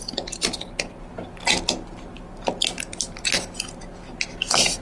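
Plastic wrapper of a baseball card pack crackling as it is handled and opened by hand: scattered sharp, faint crackles and clicks, with a short rustle just before the end.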